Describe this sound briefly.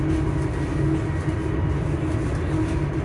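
Hitachi Class 385 electric multiple unit heard from inside while running at a steady speed: a constant hum and whine from the traction motors, holding a steady pitch, over the rumble of the wheels on the rails.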